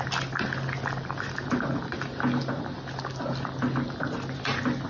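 Pot of coconut-milk fish stew bubbling on the stove, with many small irregular pops over a steady low hum.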